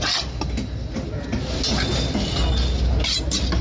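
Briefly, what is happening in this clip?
Fish knife chopping through fish flesh onto a wooden chopping block.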